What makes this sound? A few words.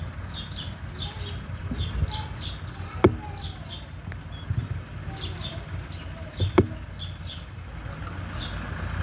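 bird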